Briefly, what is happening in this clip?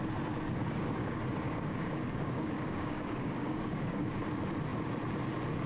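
A car driving: a steady drone of engine and road noise.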